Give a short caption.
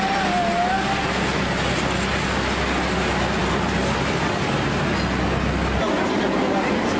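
Small mine train running steadily along narrow-gauge rails through a rock tunnel, with continuous running noise from its wheels and track.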